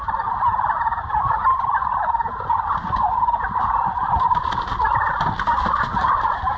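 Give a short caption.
A large flock of white domestic turkeys calling all at once, a dense, constant chatter of overlapping calls with no pause.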